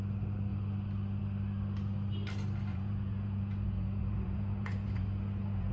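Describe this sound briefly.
Steady low mechanical hum with a few sharp clicks as pieces of cigarette-box card are handled and cut.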